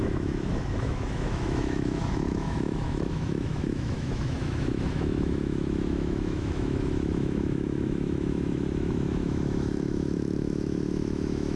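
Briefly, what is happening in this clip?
Small Honda motorcycle's single-cylinder engine running while riding on a wet road, heard over wind rushing past the helmet camera. The engine note holds steady.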